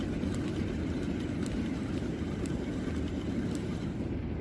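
Steady low rumble, with faint ticks roughly once a second.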